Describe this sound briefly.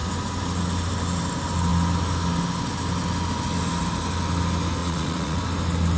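Kubota combine harvester's diesel engine running steadily as it harvests rice: a continuous low drone with a faint high whine over it.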